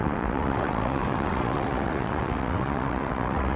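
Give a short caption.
Steady rushing background noise at an even level.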